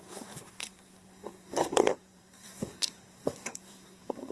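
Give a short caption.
Plastic paint markers clicking and knocking against one another and the cardboard box as they are handled and rummaged through, with cardboard rustling; a steady low hum underneath.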